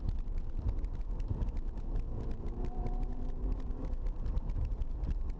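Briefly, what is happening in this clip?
Car engine and road rumble heard from inside the cabin while driving.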